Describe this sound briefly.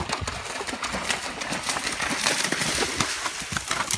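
A horse's hoofbeats, with hooves splashing as it canters through shallow water.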